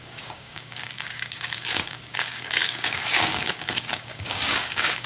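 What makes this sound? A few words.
card pack wrapper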